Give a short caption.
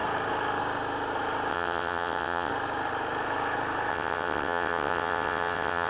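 2018 Yamaha Kodiak 450 ATV's single-cylinder engine running steadily as the quad cruises along a desert dirt track, kept at a quiet, easy throttle.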